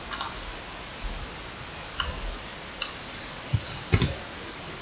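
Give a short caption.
Computer mouse and keyboard clicks, irregular, coming singly and in small clusters, while data is entered and windows are switched on a PC.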